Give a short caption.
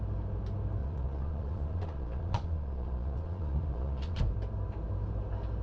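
Steady engine and road rumble inside a moving ambulance's patient compartment, with a constant hum and scattered light rattles and clicks from the fittings.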